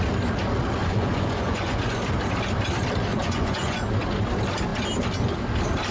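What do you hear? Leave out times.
The 1924 Wee Georgie Wood narrow-gauge steam locomotive running on 610 mm track, heard from its footplate. A steady low rumble of the engine and wheels mixes with a constant rattle of clicks.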